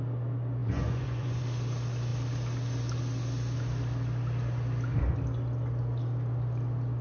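American Standard Washbrook urinal being flushed by its flush valve. A thump about half a second in as the water comes on, then rushing flush water for about six seconds, with a second low thump about four and a half seconds in, tapering off near the end.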